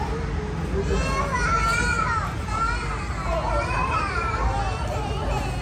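Several children's voices talking and calling out, with a steady low background rumble.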